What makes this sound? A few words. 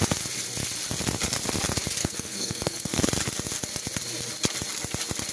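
vacuum cleaner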